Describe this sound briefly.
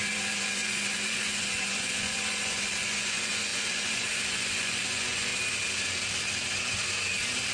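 Angle grinder with a thin cut-off disc cutting through the steel shell of a 1.5-ton air conditioner compressor: a steady, high-pitched grinding over the motor's whine.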